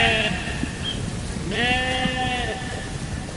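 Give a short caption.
Sheep bleating.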